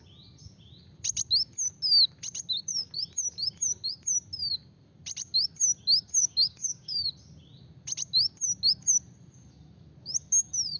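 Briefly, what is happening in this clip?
Male ruby-cheeked sunbird singing.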